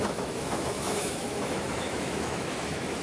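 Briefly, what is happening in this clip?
Freight train of tank wagons hauled by an electric locomotive passing close, wheels clattering and rumbling over the rails.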